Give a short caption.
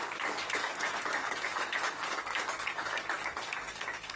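Audience applauding at the close of a speech.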